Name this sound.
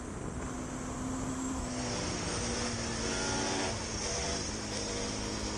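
dirt bike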